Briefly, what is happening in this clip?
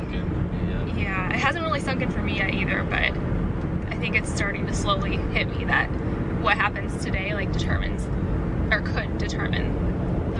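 Steady low rumble of road and engine noise inside a moving car's cabin, with voices talking over it.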